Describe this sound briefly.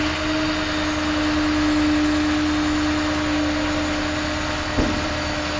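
Ford F-450 dump truck engine idling steadily.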